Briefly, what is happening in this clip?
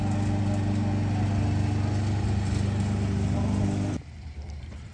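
Petrol lawn mower engine running steadily while cutting grass.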